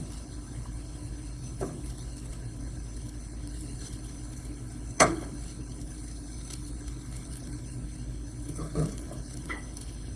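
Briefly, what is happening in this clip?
Fried rice sizzling in a stainless-steel pan while a metal spatula stirs and scrapes through it, with a few sharp clacks of the spatula against the pan.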